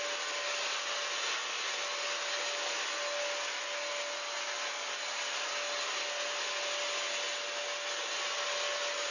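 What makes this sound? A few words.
vacuum cleaner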